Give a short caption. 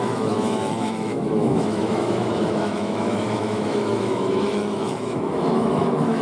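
Several race-tuned 150cc four-stroke underbone motorcycles racing through corners, their engines revving hard. The engine notes overlap and rise and fall in pitch as the riders roll off and get back on the throttle.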